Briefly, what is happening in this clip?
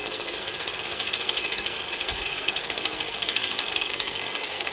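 Stihl MS 201 C-M two-stroke chainsaw running at speed.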